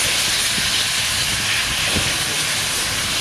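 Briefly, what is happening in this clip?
Chinese QJ-class steam locomotive hissing steadily as it works through the depot.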